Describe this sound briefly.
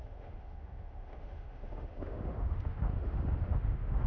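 Wind buffeting the microphone and tyre rumble from a KingSong S18 electric unicycle riding over pavement, with scattered knocks and rattles.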